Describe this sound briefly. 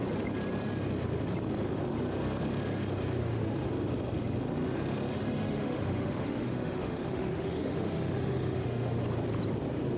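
Motorcycle riding through city traffic: a loud, steady rush of engine and wind noise.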